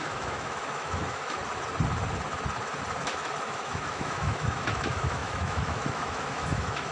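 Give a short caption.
Chalk writing on a blackboard, with faint ticks of the chalk at a few points, over a steady whirring background noise with a faint hum and an uneven low rumble.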